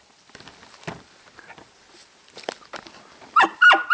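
Footsteps and brush rustling on the forest floor, with a few twig snaps. About three and a half seconds in, a loud series of short, high-pitched animal calls begins, each note rising and falling, repeated about twice a second.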